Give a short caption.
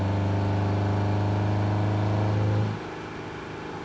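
2006 Fiat Grande Punto 1.4's four-cylinder petrol engine, heard from inside the cabin while driving.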